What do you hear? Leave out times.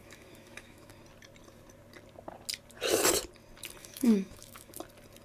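A person chewing and eating close to the microphone.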